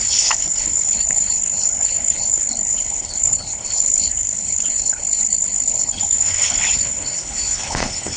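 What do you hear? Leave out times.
Insects calling.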